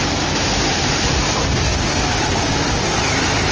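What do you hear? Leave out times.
Steady rush and splash of water jets spraying into a hydrotherapy pool, over an uneven low rumble.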